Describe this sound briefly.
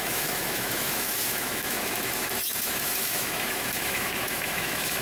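Steady low running noise of a Dodge Ram dually pickup rolling slowly, heard from inside the cab.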